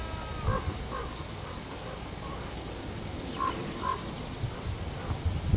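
Sheep bleating: one drawn-out bleat right at the start, then short calls in pairs, about half a second in and again about three and a half seconds in.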